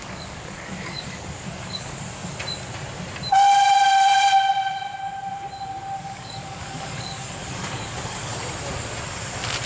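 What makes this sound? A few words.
steam locomotive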